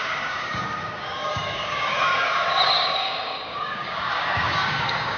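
Indistinct chatter of players and onlookers echoing in a gymnasium, with a few dull thumps on the wooden floor.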